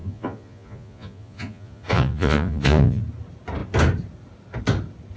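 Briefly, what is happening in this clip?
Irregular knocks and clunks of a front-load washer's cabinet being handled and its panels refitted.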